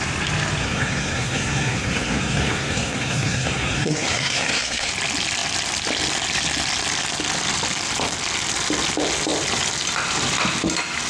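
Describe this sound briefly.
Snails sizzling in hot oil in a metal frying pan.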